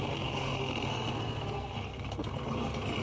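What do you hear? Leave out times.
Snowmobile engine running steadily at low speed.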